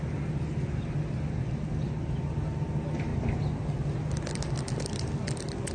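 A steady low rumble, and from about four seconds in, a foil crisp bag crinkling and rustling in the hand.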